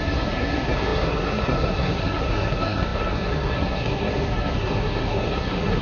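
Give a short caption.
Steady in-flight noise heard from inside an aircraft cabin.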